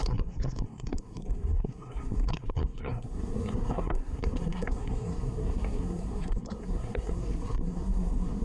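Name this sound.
waterfall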